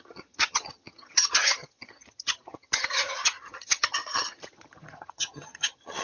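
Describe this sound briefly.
A person eating close to the microphone: chewing and crunching food, with many short clicks and a few longer noisy stretches.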